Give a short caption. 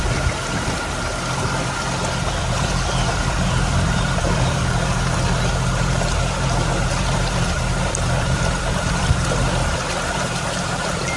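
Small canal boat's motor running steadily under way, a low even hum with a faint steady whine, over the wash of water along the hull.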